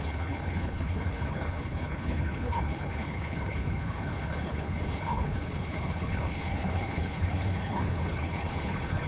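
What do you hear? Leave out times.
Steady low hum and drone of supermarket refrigerated display cases running.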